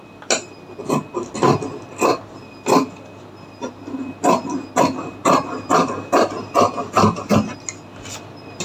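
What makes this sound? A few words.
scissors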